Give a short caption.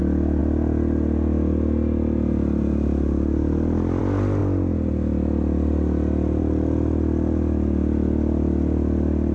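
Yamaha Grizzly ATV engine running steadily at low speed while wading up a shallow creek.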